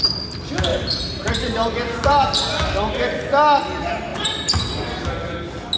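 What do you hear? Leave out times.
Basketball bouncing on a hardwood gym floor during play, amid overlapping voices of players and spectators, all echoing in a large gymnasium.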